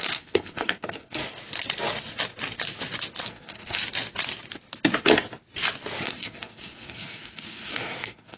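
Foil wrapper of a trading-card pack crinkling and tearing as it is ripped open by hand, in a long run of irregular crackles and rips.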